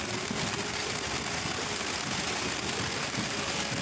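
Ground fountain firework spraying sparks, a steady rushing hiss with irregular crackles and one sharper pop near the end.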